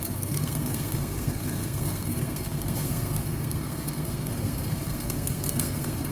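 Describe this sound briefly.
Skewered minced camel kebabs sizzling steadily on an electric tabletop grill, with a few sharp clicks.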